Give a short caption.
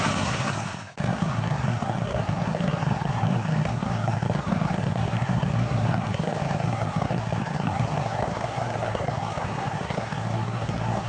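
Nissan RB26 straight-six in a 1000 PS Silvia S15 drift car idling steadily at an even pitch, with two brief dropouts.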